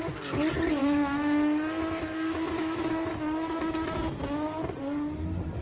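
A spinning car's engine held at high, steady revs as the car does tyre-smoking doughnuts, with a haze of tyre noise under it. The revs dip briefly about half a second in and again a couple of times near the end.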